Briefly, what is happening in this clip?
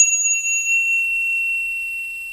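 A small high-pitched bell struck in a quick run of rings.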